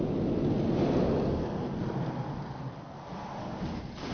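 Toy die-cast monster trucks rolling down an orange plastic Hot Wheels track, a rumbling roll that swells and then eases off.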